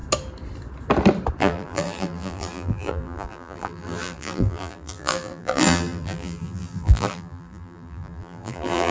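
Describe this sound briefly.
Unboxing and handling noises.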